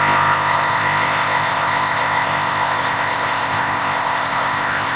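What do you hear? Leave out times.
A few light clicks and knocks.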